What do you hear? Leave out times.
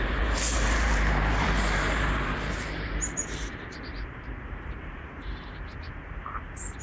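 A vehicle passing by.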